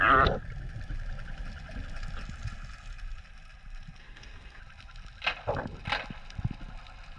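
Sea water heard as the camera goes under: surface splashing and sloshing at the start, a short muffled sound just after, then the dull low rush of being underwater, broken by two short bubbling bursts about five and a half seconds in.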